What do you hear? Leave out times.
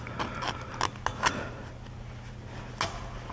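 Scattered, irregular small sharp clicks and light scrapes from a spiral snap ring and seal rings being worked by hand into the steel bore of a backhoe's rotary swing cylinder, over a faint steady hum.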